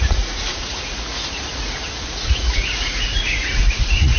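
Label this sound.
bird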